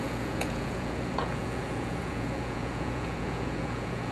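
Steady hum of a commercial kitchen's ventilation fan and lit gas burners, with a couple of light clinks of a metal ladle against a sauté pan about a second and a second in as sauce is spooned onto a plate.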